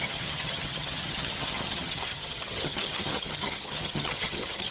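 Scattered crackles and snaps of twigs and leaf litter being handled and cut with a hand pruning saw in forest undergrowth, with the sharpest snaps about two and a half and four seconds in, over a steady high hiss.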